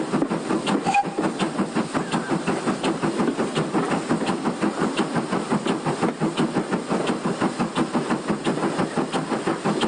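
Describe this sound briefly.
GWR 2800 class 2-8-0 steam locomotive No. 2857 working along the line, heard from its front running plate: a fast, even rhythm of exhaust beats with a hiss of steam.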